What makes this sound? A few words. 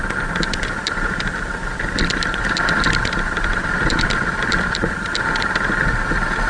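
motorcycle engine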